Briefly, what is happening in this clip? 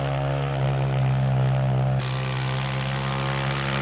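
Homemade track sled's small engine running steadily as the sled is driven around a snowy test track.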